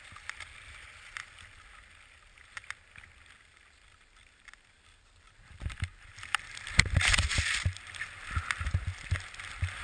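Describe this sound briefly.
Skiing through powder snow: skis hissing through the snow with wind rushing over the camera microphone and irregular low thumps.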